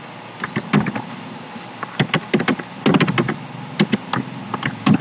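Typing on a computer keyboard: irregular runs of quick key clicks, starting about a second in.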